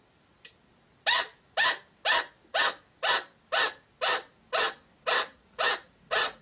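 Chinchilla giving its alarm-call bark, a string of short sharp barks about two a second, starting about a second in. This is the alarm call a chinchilla makes when it takes something for a predator and is a little scared.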